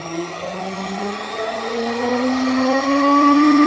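1.5 kW Chinese CNC router spindle spinning up, running free: a whine that rises steadily in pitch and levels off about three and a half seconds in, near its set speed of about 16,000 rpm.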